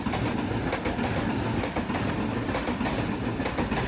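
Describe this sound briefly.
Long rake of Indian Railways BCNA covered goods wagons rolling past on the near track, a steady loud rumble of steel wheels with a rapid clickety-clack over the rail joints.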